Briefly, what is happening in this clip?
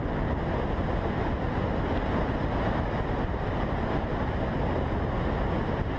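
A car driven at track speed, heard through a roof-mounted camera's microphone: a loud, steady wind rush over the microphone, mixed with engine and tyre noise.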